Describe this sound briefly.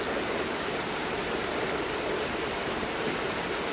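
Hammer striking nails into a wooden board roof: scattered blows.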